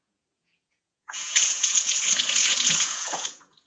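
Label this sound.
noise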